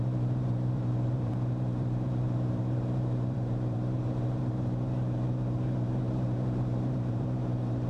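Cirrus SR22T's turbocharged six-cylinder piston engine and propeller droning steadily in flight, heard inside the cabin.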